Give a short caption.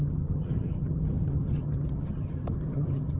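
Wind buffeting the microphone as a steady low rumble, with faint rustling and small clicks as a striped bass wrapped in a cloth is handled.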